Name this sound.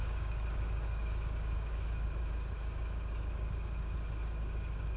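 boat engine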